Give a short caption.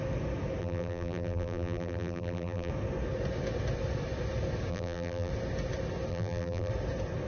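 Airliner cabin noise during the approach: a steady low noise of the engines and rushing air, with a constant hum running through it.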